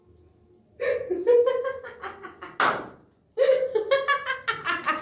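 A woman laughing in long runs of rapid, repeated ha-ha bursts, acting out a man's laughter. A sharp, loud breath is drawn between the two runs, about three seconds in.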